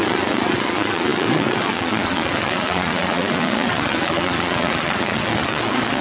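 Heavy rain falling steadily, a dense even hiss, with a faint low murmur underneath.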